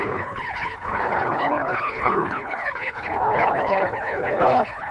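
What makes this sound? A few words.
animal calls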